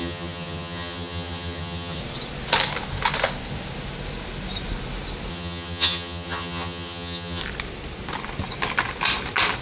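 Irregular clicks and knocks as a cocker spaniel noses and mouths a hard plastic toy on a tile floor. There are a few scattered taps, and the loudest pair of clacks comes near the end.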